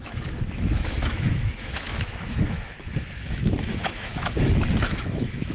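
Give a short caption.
Mountain bike descending a dry, rocky dirt trail: wind buffeting the microphone over the rumble of knobby tyres on dirt and rock and the knocks and rattles of the bike over bumps.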